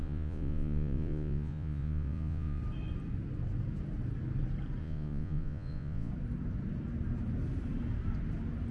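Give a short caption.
City street traffic: a steady rumble of passing cars and motorbikes.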